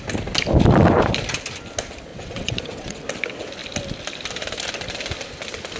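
Scattered sharp clicks and ticks of airsoft play, with a louder rustling thump about a second in.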